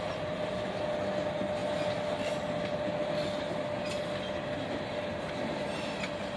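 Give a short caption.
A string of empty Norfolk Southern coal hopper cars rolling past, the wheels running steadily on the rails with a steady squealing tone. A few sharp clicks come through the rolling noise.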